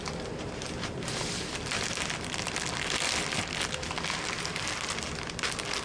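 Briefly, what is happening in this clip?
Plastic courier mailer and its packing tape crinkling and rustling in irregular bursts as the package is handled and opened.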